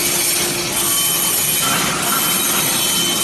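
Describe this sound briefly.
Hydraulic briquetting press for metal chips running: a steady pump hum over loud mechanical noise.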